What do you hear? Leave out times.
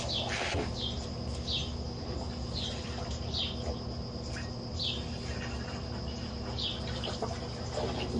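A small bird chirping.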